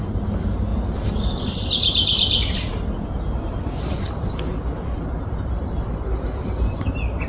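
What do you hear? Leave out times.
Birds chirping and trilling over a steady low background rumble.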